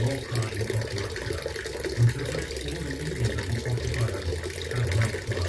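Small garden water fountain splashing and trickling steadily.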